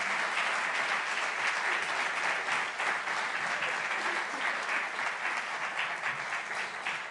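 Audience applauding, many hands clapping in steady applause that fades away near the end.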